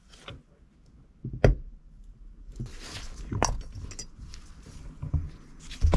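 Scattered sharp clicks and small knocks of a hand tool against a Honda Beat's aluminium cylinder head as valve stem seals are pressed onto the valve guides, the loudest click about a second in and a dull thump near the end.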